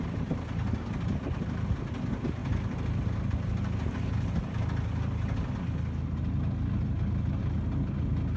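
Boat engine running steadily: a low, even rumble with wind and water noise over it.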